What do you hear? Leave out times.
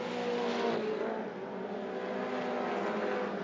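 Several four-cylinder mini stock race cars running laps on a dirt oval. Their engines rise and fall in pitch through the corners and down the straights, overlapping one another.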